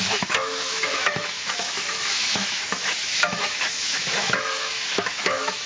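Sliced onions frying in deep oil in a large aluminium pot, sizzling steadily, while a long-handled metal ladle stirs them, clinking and scraping against the pot many times.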